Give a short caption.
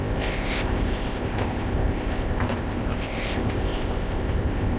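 Pages of a photobook being turned and smoothed flat by hand: soft paper swishes and rubbing, with a few faint clicks.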